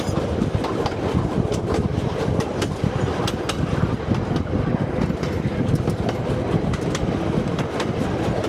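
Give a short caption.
Steam-hauled passenger train running, heard from a carriage window: a steady rumble with repeated clacks of the wheels.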